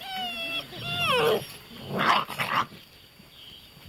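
Six-week-old Beauceron puppies whining and yelping: a held whine, then a long yelp that falls in pitch, followed about two seconds in by two short rough barks, the loudest sounds.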